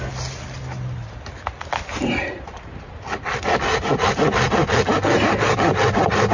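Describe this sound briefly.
Small hand saw cutting through a dry dead log in quick back-and-forth strokes, with a few pauses. Later come several sharp cracks of the dry wood as the partly cut log is bent.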